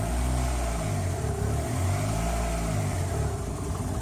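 Turbocharged 4G63 6-bolt four-cylinder with 272-degree cams running on a cold start with no idle air control, its speed swinging up and down in slow arcs as the throttle is held open by hand to keep it from dying. The idle is choppy and running rich on cold enrichment.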